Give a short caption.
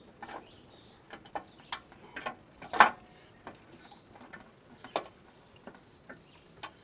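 Scattered clicks and metal clinks of vise grips and a wrench working to tighten a fitting.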